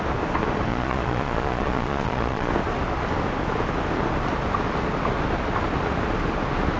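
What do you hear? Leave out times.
Heavy rain falling steadily on a paved road and roadside plants, an even, unbroken hiss of drops.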